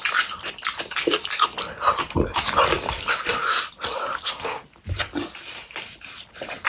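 Close-miked wet chewing and lip-smacking of rice and spicy fish curry eaten by hand, in a quick, irregular run of sticky clicks and smacks that thins out around the middle.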